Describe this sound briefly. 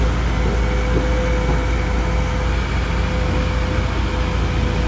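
Diesel engine of a Hamm HC-series single-drum roller running steadily as the machine drives up loading ramps, a low hum with a steady high whine over it.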